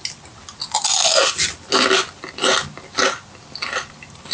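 Someone biting into and chewing a crispy fried carrot stick coated in breadcrumbs and sesame seeds. There is a longer crunchy bite about a second in, then five or six short chewing crunches about half a second apart.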